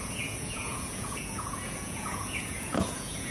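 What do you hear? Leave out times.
Rural outdoor ambience.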